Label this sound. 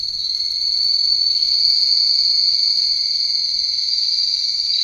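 insect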